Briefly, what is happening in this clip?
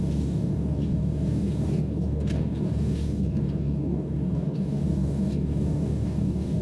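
Steady low hum in a car cabin, with faint scattered clicks and scrapes of a plastic fork in a foam takeout container and quiet chewing.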